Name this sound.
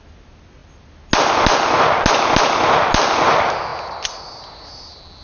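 pistol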